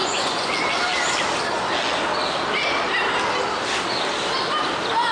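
Small birds chirping and singing in many short, high calls over a steady outdoor hiss.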